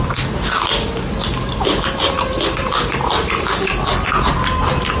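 Close-miked chewing and crunching of crisp kureri, the fried rice-flour crisps eaten with rajma chawal. It is a quick run of sharp crunches, a few a second.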